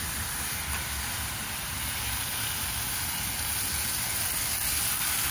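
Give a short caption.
Lamb chops sizzling in a hot frying pan.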